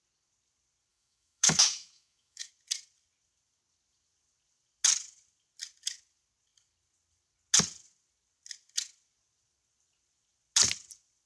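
Airsoft shooting: four sharp cracks about three seconds apart, each followed roughly a second later by two fainter clicks.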